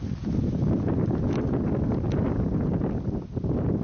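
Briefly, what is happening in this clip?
Wind buffeting the microphone in gusts.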